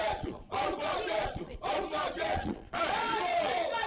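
A man and a woman praying aloud together, loud and fervent, their shouting voices overlapping in long phrases broken by brief pauses.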